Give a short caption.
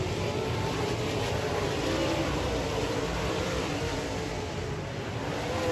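A field of dirt modified race cars running laps together on a clay oval. Several engines overlap, their pitches rising and falling as the cars go through the corners, over a continuous low rumble.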